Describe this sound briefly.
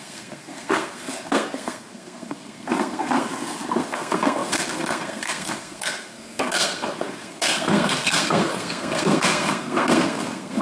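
Plastic ride-on toy tractor clattering and rattling as a toddler rides it across the floor.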